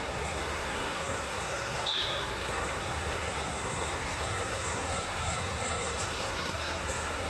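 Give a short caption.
Outdoor ambience.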